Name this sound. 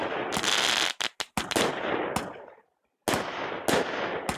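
firework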